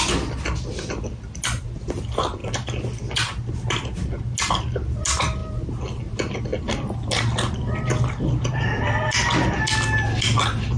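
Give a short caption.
A person chewing and biting into a whole native guava close to the microphone.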